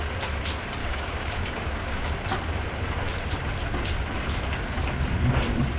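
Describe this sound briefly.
Heavy storm rain pouring steadily over a constant deep rumble.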